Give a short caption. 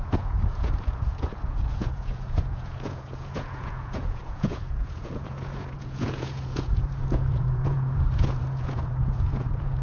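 Footsteps crunching through dry grass and dirt while walking up a slope, irregular and close to the microphone.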